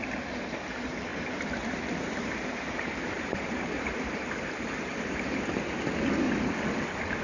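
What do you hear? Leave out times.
Steady running water from a small waterfall trickling into a pond.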